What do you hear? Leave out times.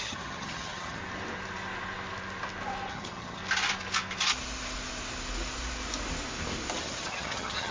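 Small metal pots clanking and clattering as they are moved and set down on a gas range, a few sharp knocks at a time, over a steady kitchen hum.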